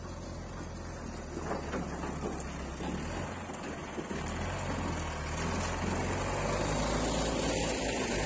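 Engine of a slowly moving vehicle with tyre rumble on a rough gravel road, growing louder in the second half.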